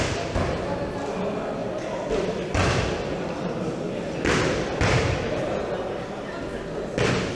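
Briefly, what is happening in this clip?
Five loud, sharp thuds at uneven intervals, each echoing briefly in a large hall, over a steady murmur of crowd chatter.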